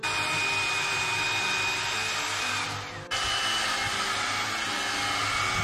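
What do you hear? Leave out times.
Electric mixer beating butter cake batter: a steady motor whine that starts suddenly.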